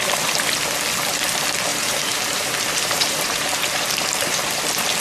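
Hot oil in a countertop deep fryer sizzling steadily, with many small crackles, around pieces of gram-flour-battered salmon as they fry.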